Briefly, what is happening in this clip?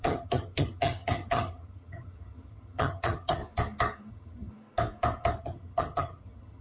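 Kitchen knife chopping green onions on a cutting board: three quick runs of six or seven strokes each.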